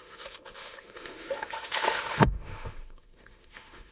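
Water splashing and sloshing as a hooked brook trout thrashes at the surface close to shore, building to a loud burst and cutting off abruptly in a low thump about two and a half seconds in.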